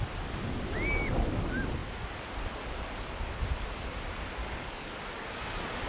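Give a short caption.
Small surf waves breaking and washing over a sandy beach, with wind rumbling on the microphone.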